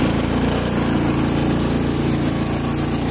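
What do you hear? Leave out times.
Small garden tractor engine running steadily under load while driving through mud.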